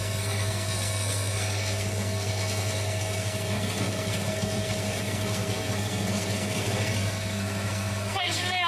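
Pillar drill motor running steadily while a large Forstner bit is fed down, cutting a flat-bottomed hole in wood.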